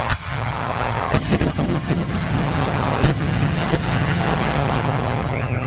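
The finale of a professional fireworks display: aerial shells and cakes bursting in quick succession, with loud sharp bangs over continuous crackling and a low rumble. The bursts thin out near the end.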